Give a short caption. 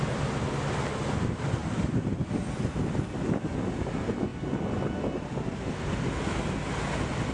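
Wind buffeting the microphone over the rush of water from a boat under way.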